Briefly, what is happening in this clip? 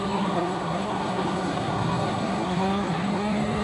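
Brushless motors and propellers of a scratch-built FPV quadcopter buzzing, the pitch swinging up and down again and again as the throttle is worked.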